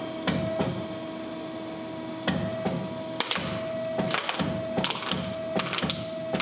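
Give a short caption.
Finn-Power hose crimping machine crushing a coconut in its radial dies.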